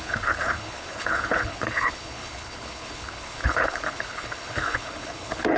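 Choppy water splashing and slapping against a sail-driven kayak's hull in irregular bursts, over a low steady rumble, with the loudest splashing near the end.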